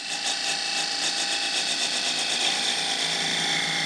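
Narrow parting tool cutting a thin groove into a spinning wood blank on a lathe: a steady scraping hiss of the cut with a faint machine whine under it. It starts abruptly.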